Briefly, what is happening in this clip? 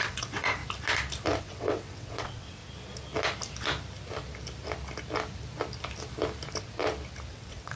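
Close-up crunching and chewing of baked clay pieces in the mouth.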